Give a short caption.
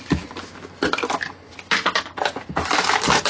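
Rustling and crinkling of a paper instruction sheet and handling of a plastic drink-mix canister, with scattered clicks and knocks.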